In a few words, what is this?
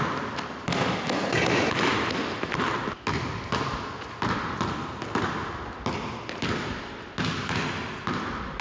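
basketball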